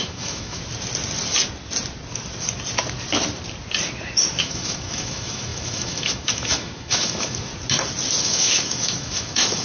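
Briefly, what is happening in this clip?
Plastic wrap crinkling and crackling as a hand roller is run over it and hands press it down onto wet paint.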